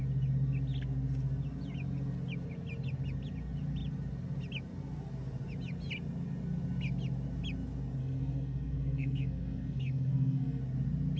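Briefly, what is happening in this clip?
Young chickens giving many short, high peeps while they feed, over a steady low mechanical hum that is the loudest sound throughout.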